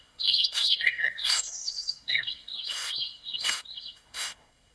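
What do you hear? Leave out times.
Birds chirping in short repeated phrases throughout.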